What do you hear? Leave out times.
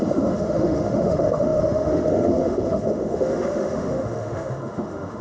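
Scuba diver breathing through a regulator underwater.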